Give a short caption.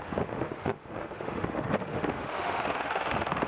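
Eurocopter AS350 B3 helicopter hovering close by: the rapid chop of its main rotor over the whine of its single Turbomeca Arriel turboshaft engine, loud and steady.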